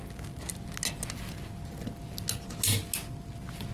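Small clicks and taps of a pistol magazine being reassembled by hand as an aluminum extended base plate is slid onto the magazine tube, with the sharpest click a little before three seconds in as the plate seats.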